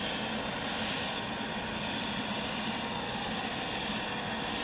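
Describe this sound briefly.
Engine of a heavy aircraft tow tractor running steadily under load as it pulls an aircraft, heard as an even drone and hiss with a faint steady hum.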